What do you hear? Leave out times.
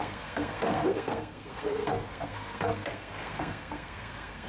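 Wooden spatula stirring and scraping minced meat with tomatoes and spices around a metal wok, in irregular strokes over the sizzle of the frying oil.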